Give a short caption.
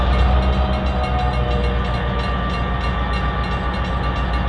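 EMD GP9 diesel-electric locomotive's V16 engine idling.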